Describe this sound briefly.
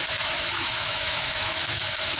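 Sliced shallots and garlic sizzling as they sauté in hot oil in a frying pan, with a few clicks of a wooden spatula stirring against the pan.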